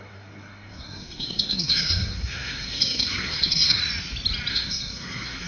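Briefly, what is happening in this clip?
A male koala bellowing.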